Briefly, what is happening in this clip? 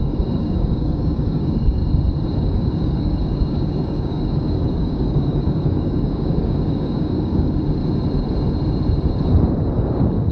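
Steady rumbling road and wind noise of a velomobile rolling at speed.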